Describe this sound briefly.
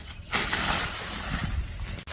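Rustling and knocking of mats and a cloth tarp being laid out and smoothed on a raised wooden sleeping platform, over a steady low rumble.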